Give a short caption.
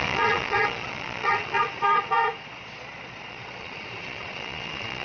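A bus horn sounding a run of about six quick toots.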